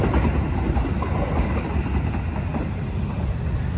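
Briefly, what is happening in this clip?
Passenger coaches of the Sri Tanjung train rolling past close by, the wheels clacking over the rail joints.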